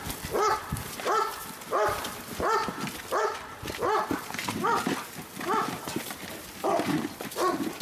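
A dog barking over and over at an even pace, about three short barks every two seconds, a dozen in all.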